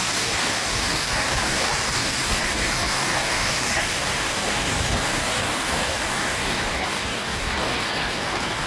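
Steady rushing noise of Jungbang Waterfall's water falling onto rocks, fading a little toward the end.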